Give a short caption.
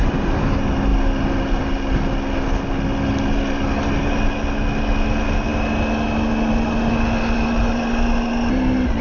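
Motorcycle engine running steadily under way.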